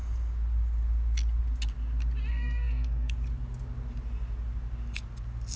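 A goat bleats once, a short wavering call about halfway through, over a steady low rumble, with a few sharp clicks.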